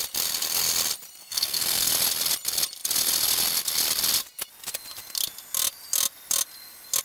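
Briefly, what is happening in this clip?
Hand saw cutting into a wooden beam in steady back-and-forth strokes, with a few short pauses.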